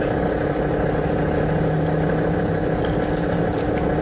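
Steady low mechanical hum, with a few faint clicks and rustles of handling.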